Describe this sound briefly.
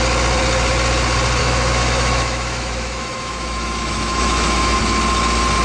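Mahindra Arjun Novo 605 DI-i tractor's diesel engine running steadily while its rotary tiller churns the soil.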